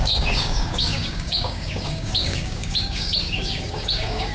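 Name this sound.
bird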